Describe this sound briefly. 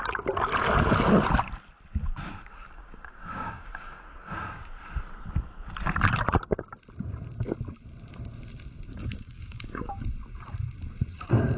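Underwater sound through a head-mounted camera housing, muffled.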